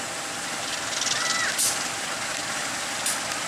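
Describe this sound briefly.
Diesel-electric locomotive standing with its engine idling, a steady mechanical hum.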